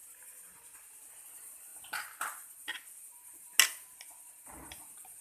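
A steel spoon clinking and tapping against a mixing bowl as ginger-garlic paste is spooned into ghee: a few short sharp clicks, the loudest about three and a half seconds in.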